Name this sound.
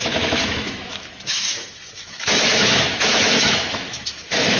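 gunfire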